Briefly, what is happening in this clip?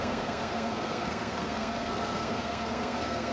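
A sightseeing boat's engine running steadily under way, heard from the stern as an even drone with a constant hum, over the churn of its propeller wash.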